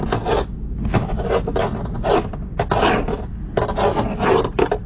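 Uneven run of short scraping and rubbing strokes as a small tool is pressed and twisted into a Teflon-lined AN hose end clamped in a bench vice, working the olive over the Teflon liner.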